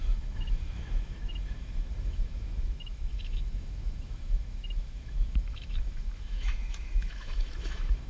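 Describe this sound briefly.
Steady low rumble and water noise aboard a fishing boat while a hooked wels catfish swims at the surface.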